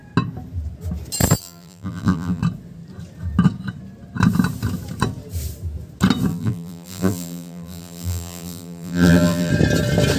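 A steel wheel rim being handled and fitted onto the hub's wheel studs: a run of irregular metallic clinks and knocks, with a longer, louder metallic scrape with a ringing tone near the end.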